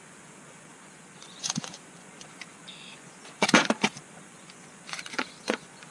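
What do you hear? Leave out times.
A shovel scraping through ashy rubble and scrap metal clinking as it is scooped and tipped into a plastic bin. The sound comes as scattered sharp clinks and scrapes.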